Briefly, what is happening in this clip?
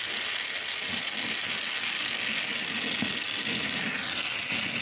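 Gas blowtorch flame hissing steadily as it heats a small steel pin held in a vise, ready for bending.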